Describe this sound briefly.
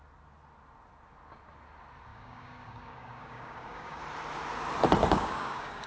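A car passes close by on the road, its noise swelling and fading.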